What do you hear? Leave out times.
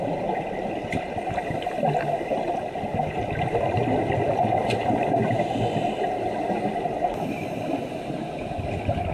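Muffled underwater noise in a diving pool, heard through a waterproof camera housing: a steady low rumble and gurgle.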